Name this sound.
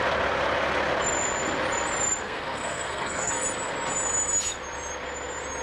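truck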